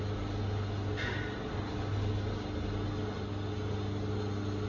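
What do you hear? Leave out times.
LG Di1 passenger lift running with a steady electrical hum as the car travels down.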